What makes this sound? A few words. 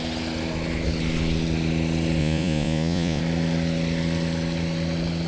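engine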